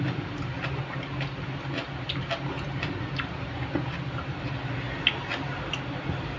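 Close-up eating by hand: irregular small clicks and smacks of chewing and of fingers picking food from the plate, over a steady low hum.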